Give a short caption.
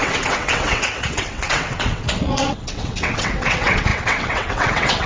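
Audience applause: many people clapping continuously, with voices talking underneath.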